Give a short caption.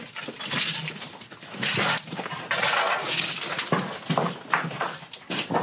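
Footsteps and scrambling over loose rock rubble in a narrow mine tunnel, stones crunching and clattering underfoot.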